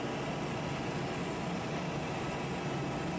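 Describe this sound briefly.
Giddings & Lewis 84 CNC vertical turning lathe running with an empty table: a steady mechanical hum and hiss with faint whining tones as the toolhead ram traverses. No cutting is heard.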